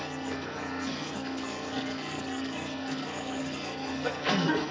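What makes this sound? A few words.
scroll saw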